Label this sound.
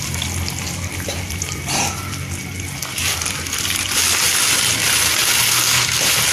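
food scraping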